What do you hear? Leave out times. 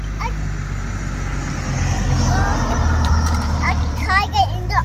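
A low rumble runs throughout.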